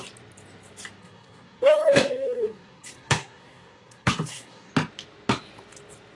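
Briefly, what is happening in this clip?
Basketball bouncing and being dribbled on pavement: irregular sharp bounces with short pauses between runs.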